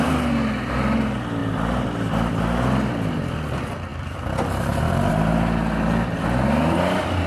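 Timberjack 225 cable skidder's diesel engine revving up and down repeatedly as the machine is manoeuvred, with the revs dropping briefly about halfway through.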